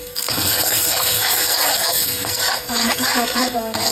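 Metal spatula stirring masala and fresh cream in a hot kadhai, sizzling, with quick repeated scraping strokes that start about half a second in with a knock on the pan. The cream is being cooked into the masala until it releases its oil.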